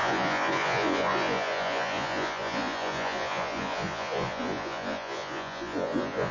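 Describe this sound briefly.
Freight train cars rolling past on the rails: a steady rushing noise of wheels on track that slowly fades.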